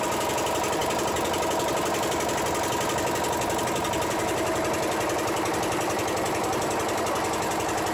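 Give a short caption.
Small river boat's engine running steadily while under way, loud and close.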